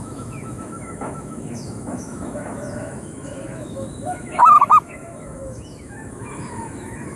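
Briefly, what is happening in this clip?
Zebra dove (perkutut) cooing close by: two short runs of rapid staccato coos.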